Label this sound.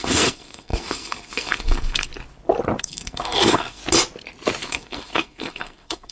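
eating noodles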